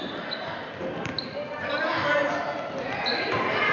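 Basketball game sound on a hardwood court. Sneakers squeak sharply about four times and a ball bounces once a little over a second in, over the murmur of voices from the crowd and players.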